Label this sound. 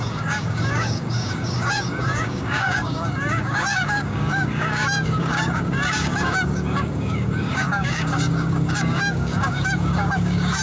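goose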